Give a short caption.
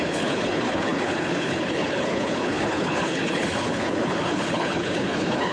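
Freight train cars rolling steadily past, a continuous rumble and clatter of steel wheels on the rails with no letup.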